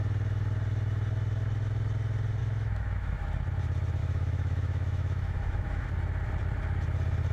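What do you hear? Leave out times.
Triumph Bonneville T120's 1200 cc parallel-twin engine running steadily as the motorcycle cruises.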